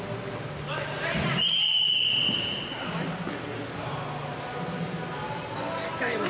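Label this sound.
whistle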